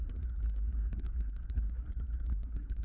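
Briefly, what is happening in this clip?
Cozy Mk4's rear-mounted piston engine and pusher propeller running steadily, heard from inside the cockpit as the plane taxis on the ground: a constant, loud, deep rumble.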